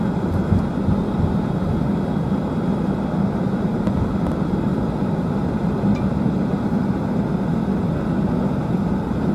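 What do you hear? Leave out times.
Cabin noise of a British Airways Airbus A380-841 taxiing after landing, heard from a seat over the wing: a steady low rumble of the Rolls-Royce Trent 900 engines at idle and the rolling undercarriage. A few brief knocks come through.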